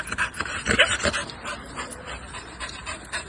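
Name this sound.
dog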